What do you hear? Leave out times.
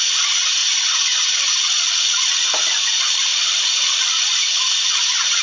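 Warco Super Mini Lathe running steadily with its tool cutting a brass workpiece: a steady high whine and hiss of the motor and drive mixed with the scrape of the cut.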